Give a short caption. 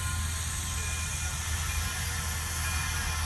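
Steam-hauled passenger train approaching: a steady hiss of steam over a low rumble, getting gradually louder as the train comes closer.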